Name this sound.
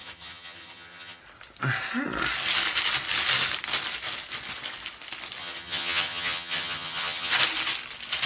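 packaging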